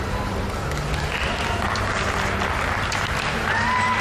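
Arena crowd applauding a finished figure skating programme, the clapping swelling from about a second in. A brief rising pitched tone sounds near the end.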